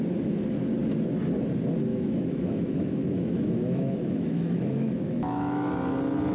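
Several sport motorcycles idling and revving together, a dense overlapping engine rumble with a few pitch swings. About five seconds in it changes abruptly to a single motorcycle engine held at steady revs while riding, heard from the rider's seat: the rider's BMW S1000RR inline-four.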